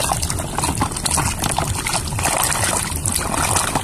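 Muddy water sloshing and trickling in a plastic basin as a hand swishes toys around in it, with many small, irregular splashes.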